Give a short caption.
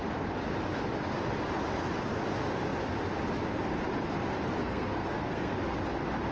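Steady engine and tyre rumble heard from inside a truck cab at highway speed, driving through a road tunnel.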